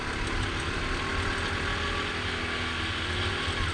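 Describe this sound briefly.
Go-kart engine heard from the driver's seat, revving up and falling away again and again as the kart accelerates and slows through a lap, its pitch rising and dropping in long sweeps.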